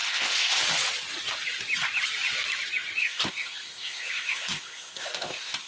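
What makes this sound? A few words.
knife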